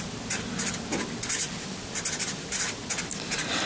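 Black marker writing on paper: a run of short, light scratching strokes as words and an arrow are written out by hand.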